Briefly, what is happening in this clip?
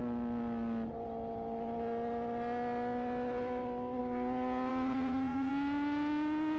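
Suzuki GSX-R1000R inline-four engine pulling at high revs under way.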